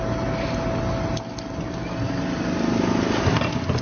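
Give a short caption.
Light handling clicks and small knocks as hands pull the capacitor wires free of a ceiling fan motor's terminal block, with two sharp clicks late on. Under them runs a steady background hiss and a thin constant whine.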